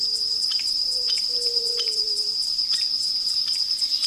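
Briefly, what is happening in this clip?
Steady high-pitched insect trill, cricket-like, running without a break.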